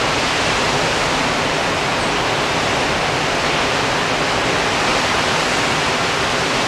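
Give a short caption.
Pacific surf breaking over a rocky shore.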